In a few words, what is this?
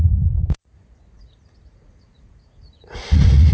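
breathing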